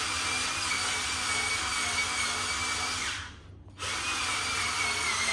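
Power drill spinning a fine-grit sanding disc on floor tile, a steady high whine with a hiss of abrasion. It runs, stops about three seconds in, starts again half a second later and stops just before the end.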